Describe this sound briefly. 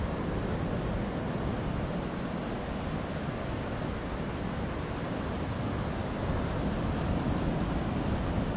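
Small ocean waves breaking and washing up a flat sandy beach: a steady surf wash that swells louder a few times as waves break and the foam runs up the sand.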